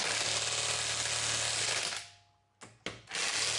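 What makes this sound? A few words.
impact wrench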